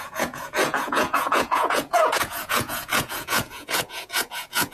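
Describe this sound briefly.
A blade sawing and scraping through a sneaker's upper and sole materials, in quick runs of short rasping strokes.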